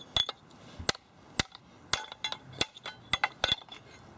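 About ten sharp, irregularly spaced metal blows with a short ring after several of them: hand-tool strikes cutting the ends off a scrapped electric motor's copper windings.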